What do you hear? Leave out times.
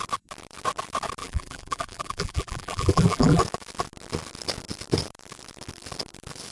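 Dense scratching and crackling handling noise from a gun-mounted camera being jostled and rubbed.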